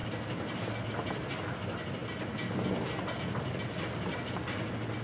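ZP-9B rotary tablet press running: a steady mechanical clatter with a low hum and scattered light clicks.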